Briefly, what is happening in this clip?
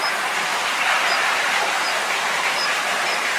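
Steady background noise of a batting practice venue, with no bat contact.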